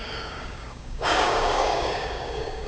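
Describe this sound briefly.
A man's heavy breathing while taking a bong hit.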